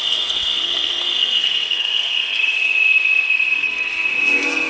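Electric wet stone and tile saw running with no load, its large blade spinning free while the pump sprays water over it. A steady high whine over a hiss, slowly dropping in pitch.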